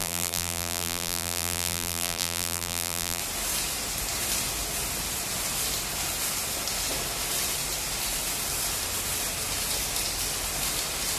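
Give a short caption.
Electric arc welding on steel plate: the arc's steady crackling sizzle, held without a break.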